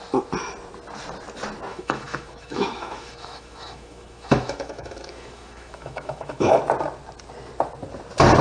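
Kitchen handling sounds: a series of knocks and clunks as things are set down and picked up on a counter, with a heavy thump near the end, over a faint steady hum.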